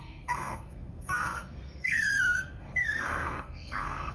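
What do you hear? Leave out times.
Maltese puppy whining over and over in short, high-pitched, falling cries.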